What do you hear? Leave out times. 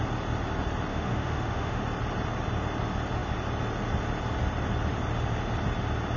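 Combine harvester's diesel engine running steadily at working speed while its unloading auger pours threshed rice into a truck bed; a loud, even machine noise throughout.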